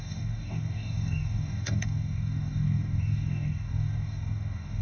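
A steady low rumble with one sharp click about one and a half seconds in, and a few faint high chirps of small birds.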